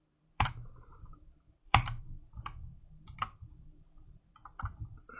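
A few sharp, separate clicks from the controls of a desktop computer, three louder ones about a second and a half apart with fainter ones between, then a short faint tone near the end.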